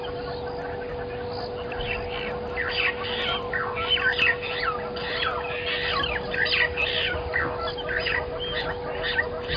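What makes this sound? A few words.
birds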